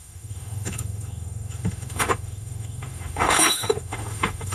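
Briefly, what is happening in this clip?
Scattered clinks and knocks of work on metal.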